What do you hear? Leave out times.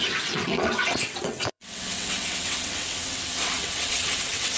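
Water poured from a plastic jug into a steel bowl in a kitchen sink, splashing and sloshing.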